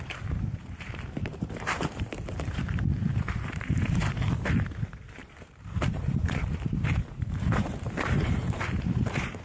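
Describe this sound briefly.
Footsteps on loose volcanic sand and gravel, an irregular run of short crunches with low rumbling handling or wind noise.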